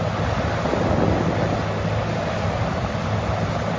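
Steady low rumble of a Caterpillar 6015B hydraulic excavator working, with wind noise on the microphone.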